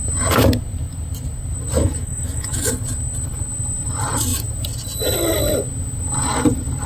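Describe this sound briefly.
An electric RC rock crawler on a Redcat Wendigo chassis, its tyres and chassis giving a few soft knocks and scrapes on rock as it climbs a stone step.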